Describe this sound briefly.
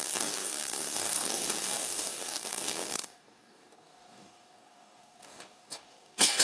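MIG welding arc on 10-gauge plate, set to 19 volts and 232 inches per minute of wire.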